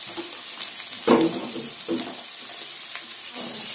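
Chopped onions and curry leaves sizzling in hot sesame oil in a metal pan, sautéing on their way to brown, with a few scrapes of a spatula stirring them.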